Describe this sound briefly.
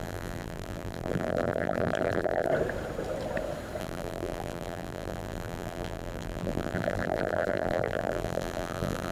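Scuba diver's regulator breathing heard underwater.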